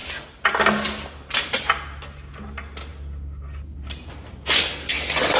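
Tape measure being pulled out and handled for a measurement: a few scattered clicks and rattles, with a denser run of them near the end.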